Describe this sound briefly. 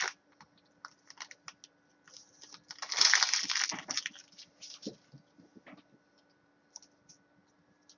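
Foil wrapper of a trading-card pack crinkling and crackling as it is torn open and handled, mixed with small clicks of cards being handled.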